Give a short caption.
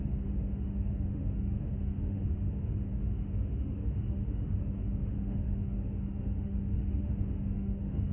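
Steady low rumble of a container ship under way, its engine and machinery droning, with a constant low hum over the rumble.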